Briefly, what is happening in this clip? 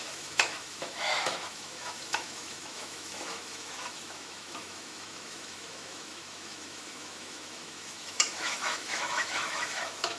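A wooden spatula stirs and scrapes thick peda mixture in a nonstick kadhai, with repeated clicks against the pan over a soft sizzle of the cooking mixture.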